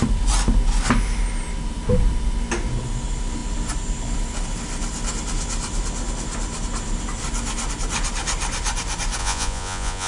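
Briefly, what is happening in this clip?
A large flat paintbrush scrubbing acrylic paint onto a stretched canvas in quick, repeated back-and-forth strokes.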